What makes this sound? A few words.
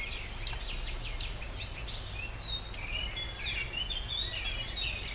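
room noise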